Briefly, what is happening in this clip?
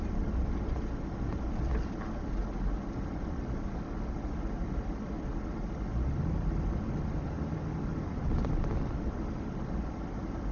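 Car driving along with steady road and engine noise.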